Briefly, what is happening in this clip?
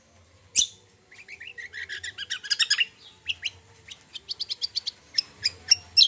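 Caged kacial songbird singing.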